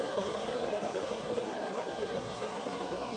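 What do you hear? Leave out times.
Steady roar of a large wok of spicy red seafood sauce cooking hard over high heat, boiling and steaming.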